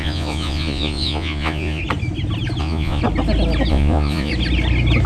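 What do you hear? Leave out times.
A flock of chickens feeding: hens and roosters clucking while young chicks peep constantly in short high calls.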